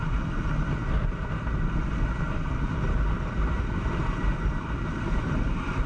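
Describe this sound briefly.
Helicopter hovering close overhead while lifting a steel pole section: steady engine and rotor noise with rushing wind.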